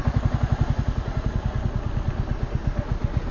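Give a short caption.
Royal Enfield Classic 350's single-cylinder engine running at low revs as the bike creeps along in slow traffic, a steady even thump of exhaust pulses.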